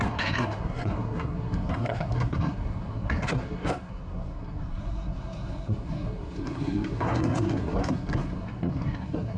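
Alpine mountain coaster cart rattling along its steel rails as it is hauled up the lift section: a steady low rumble with irregular clicks and clanks.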